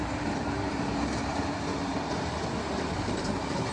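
Heavy tipper dump trucks driving on a dirt road: loud, steady diesel engine and tyre noise, with a steady hum that fades after about a second.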